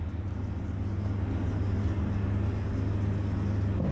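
Steady low hum with an even hiss of room background noise, unchanging throughout.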